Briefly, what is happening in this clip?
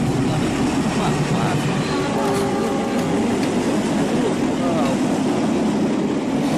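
Battery-powered toy trains running on plastic track: a loud, steady whirring rattle of small motors and wheels, with clatter from toys being handled.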